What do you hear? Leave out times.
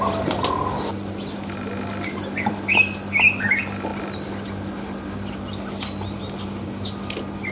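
Small birds chirping and calling.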